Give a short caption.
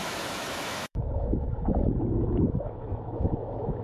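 Waterfall pouring into a pool, a steady hiss.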